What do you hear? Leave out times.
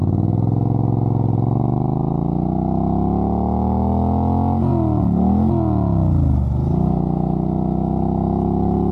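2017 Triumph Bonneville Bobber's 1200 cc parallel twin through a British Customs straight-pipe exhaust, heard from the rider's seat on the move. It runs at steady revs.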